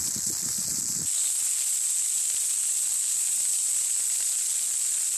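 Pork belly sizzling on a hot grill grate: a loud, steady bright hiss. A lower crackling layer underneath cuts off abruptly just under one and a half seconds in.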